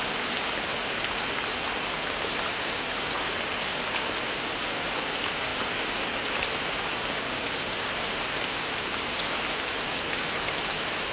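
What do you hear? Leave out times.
Steady rain falling.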